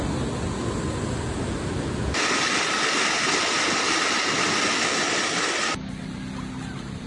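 Water noise in three spliced clips. First an even rush, then water gushing from a flood pump's discharge pipe into a river, with a steady whine over the rush. After a cut about two seconds from the end, a low steady hum with a fainter rush.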